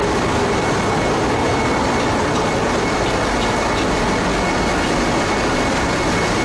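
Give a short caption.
Loud, steady machinery noise in a Cape-size cargo ship's engine room: engines, pumps and fans running together, with a steady high whine over the din.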